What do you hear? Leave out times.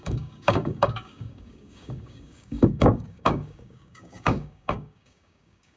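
A cleaver chopping fresh greens on a wooden stump block.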